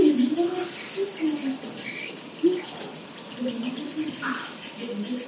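Insects, likely crickets, chirping in a rapid, even pulsing trill that fades in the middle and returns near the end, with faint low voices underneath.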